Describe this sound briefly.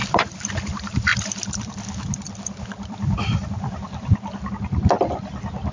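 A small fishing boat's engine idling with a steady low hum while water splashes against the boat.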